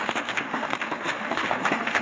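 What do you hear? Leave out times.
Audience applauding.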